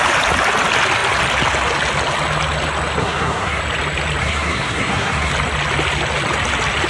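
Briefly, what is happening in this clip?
Steady rush of river water running over a rocky break of boulders.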